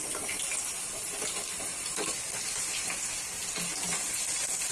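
Cabbage fritters deep-frying in hot oil in a steel kadai: a faint, steady sizzle with fine crackling, with one light knock about two seconds in as the fritters are turned.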